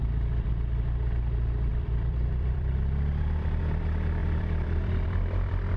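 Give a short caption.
Steady drone of a P92 ultralight's engine and propeller, its pitch shifting in steps several times.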